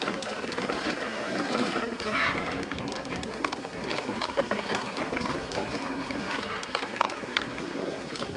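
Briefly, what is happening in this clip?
Mountain bike rolling fast down a dirt and gravel trail, making a steady rushing noise from the tyres and bike. A few sharp knocks come from bumps.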